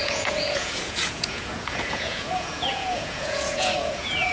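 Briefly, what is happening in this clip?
Birds calling.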